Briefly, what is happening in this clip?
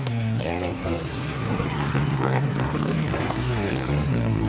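Several dirt-bike engines running at once, revving up and down so that their pitch keeps rising and falling as the riders work the throttle.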